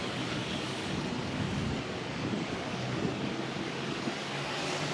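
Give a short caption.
Rail station noise in several short clips.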